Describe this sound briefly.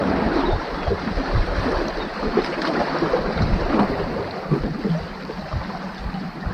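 Calm sea water lapping gently against shore rocks: a faint, steady wash with small splashes.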